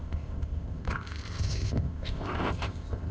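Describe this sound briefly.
Wind buffeting the microphone on a boat on the water, a steady low rumble.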